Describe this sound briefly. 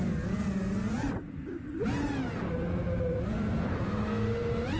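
Brushless motors and propellers of an iFlight Nazgul Evoque F5 5-inch FPV quadcopter whining in flight, heard from the camera on the drone. The pitch rises and falls constantly with the throttle, and the sound dips briefly several times as the throttle is eased off.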